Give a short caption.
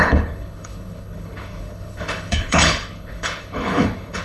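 Scattered knocks and clatters of a metal roasting tray and knife against a wooden table while roast pork is handled and sliced.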